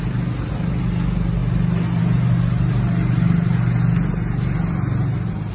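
A motor vehicle's engine humming low as it passes, growing louder to a peak around the middle and fading toward the end, over a steady faint hiss of rain.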